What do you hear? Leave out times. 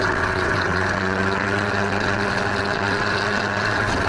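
Motorcycle engine running on the road, heard from onboard, its pitch stepping down and rising again several times with throttle and gear changes, over steady wind and road noise.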